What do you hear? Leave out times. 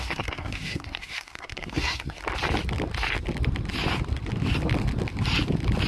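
Footsteps on dry, stony soil in a steady series of steps, with wind rumbling on the microphone.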